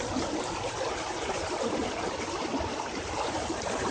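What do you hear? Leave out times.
Shallow rocky stream trickling steadily over stones, with a few faint sharp ticks scattered through.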